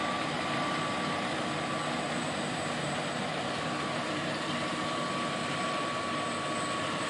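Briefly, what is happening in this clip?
John Deere S780 combine running while harvesting soybeans.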